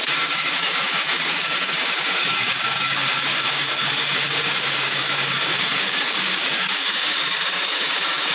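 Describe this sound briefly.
Large horizontal band sawmill cutting through a huge log: a steady, high hissing whine of the blade running through the wood.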